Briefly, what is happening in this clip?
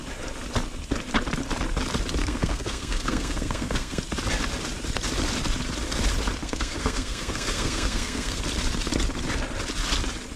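Mountain bike rolling along a trail covered in dry fallen leaves: the tyres crackle through the leaves over dirt and rock, with frequent knocks and rattles from the bike over bumps and a steady low rumble.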